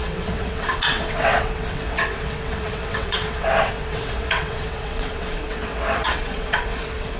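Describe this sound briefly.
Wooden rolling pin rolling out paratha dough on a wooden rolling board, with irregular light knocks and clacks as the pin strikes and shifts on the board. A faint steady hum runs underneath.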